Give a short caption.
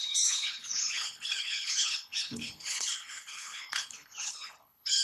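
Repeated high-pitched animal calls in short bouts.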